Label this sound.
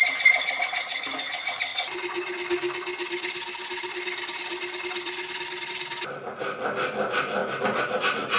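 file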